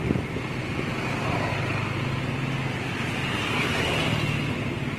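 Hot oil sizzling steadily as battered chicken pieces deep-fry in a wok, over the low steady hum of a motor vehicle's engine.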